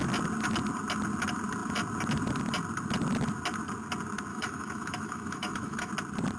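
Front-engine dragster's V8 running at low speed through open zoomie headers, with a lumpy, uneven beat and irregular crackling. It eases slightly quieter toward the end.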